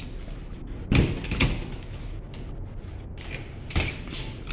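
A locked door being tried: the knob is worked and the door is pushed against its latch, giving several sharp knocks and thumps, about a second and a half and one and a half seconds in and twice more near the end, over a steady low hum.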